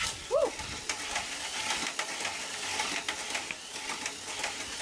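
Tamiya Mini 4WD car with an Atomic-Tuned 2 motor running fast laps on a plastic track: a steady high motor-and-gear whir with rapid clicking and clattering against the track. It is running at full speed on fresh alkaline batteries.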